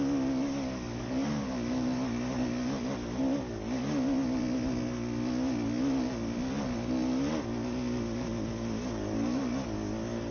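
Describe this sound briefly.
Dirt bike engine running under load on a steep climb, its revs rising and falling over and over as the throttle is worked.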